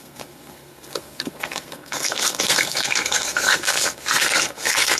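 Doll-wig packaging crinkling and rustling as it is handled by hand, starting about two seconds in after a few faint clicks.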